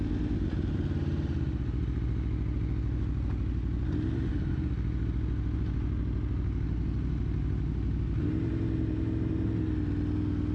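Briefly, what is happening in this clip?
Aprilia RSV4 Factory's V4 engine running under way with a steady note.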